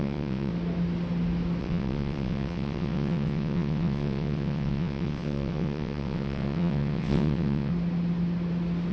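Steady, loud hum of New York City subway train equipment, with one sharp click about seven seconds in. Near the end several whining tones set in as a train starts to run.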